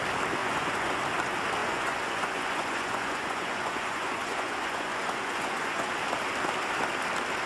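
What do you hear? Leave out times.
Large audience applauding steadily in a long, unbroken ovation.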